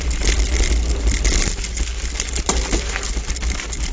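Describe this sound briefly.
Hardtail mountain bike rolling fast over a dirt and gravel trail, with tyre crunch and the bike and camera mount rattling over bumps. Constant low wind buffeting on the on-board camera's microphone.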